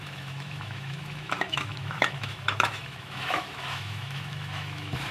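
Karahi gosht sizzling in ghee in a karahi while a long metal slotted spoon stirs it. The spoon scrapes and knocks against the pan several times, most between about one and a half and three and a half seconds in.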